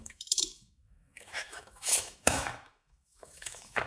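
A circuit board knocking on a cutting mat near the start, then several bouts of crinkling and tearing as a small blue plastic packet of parts is handled.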